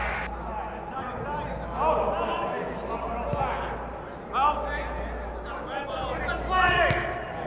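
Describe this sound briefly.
Players' voices calling and chattering on an indoor pitch in a large echoing hall.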